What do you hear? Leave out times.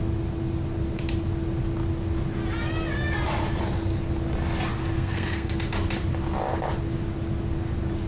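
Open-microphone room noise.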